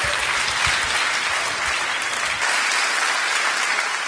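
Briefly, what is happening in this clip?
Concert audience applauding.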